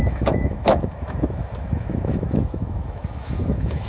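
A car door being opened as someone gets into the car: a few sharp clicks and knocks in the first second and a half, over a low rumble of phone handling and wind noise.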